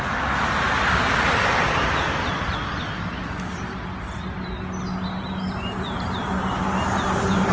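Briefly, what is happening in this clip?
Road traffic passing.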